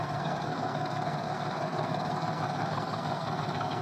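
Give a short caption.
Chaff cutter driven by a 3 hp electric motor, running steadily while green fodder is fed in by hand and chopped by its blades.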